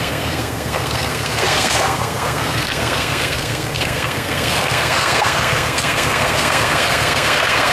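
Low, steady rumble of a passing bulk carrier's engine across the water, under a rushing noise of wind and water. The rushing swells louder twice, about one and a half seconds in and again near the end.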